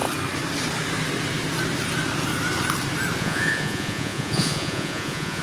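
Steady low outdoor background noise with a few faint, short, high chirping calls and a brief click about four and a half seconds in.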